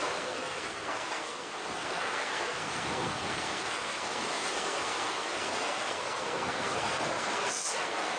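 Steady wind and water noise, with wind on the microphone. A brief high hiss comes about seven and a half seconds in.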